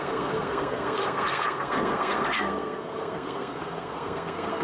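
4x4 driving slowly along an overgrown grass lane, its engine and drivetrain droning steadily as heard from inside the cabin, with body rattles. About a half to two and a half seconds in there is a stretch of swishing as hedge and long grass brush along the side of the vehicle.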